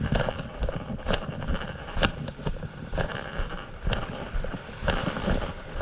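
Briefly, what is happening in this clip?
Wind buffeting the microphone, with many short clicks and knocks from a stand-up paddleboard and its paddle as the board is launched off the sand into shallow water.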